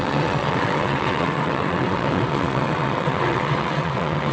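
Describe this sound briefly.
Fendt tractors' diesel engines running hard under heavy load, steady and loud, as several chained tractors pull a loaded silage trailer through deep mud, with tyres churning the mud.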